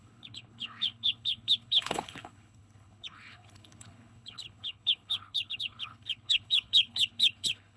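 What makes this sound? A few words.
duckling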